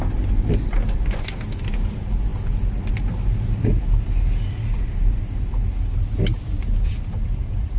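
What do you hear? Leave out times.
A car driving on a wet road, heard from inside the cabin: a steady low rumble of engine and tyres.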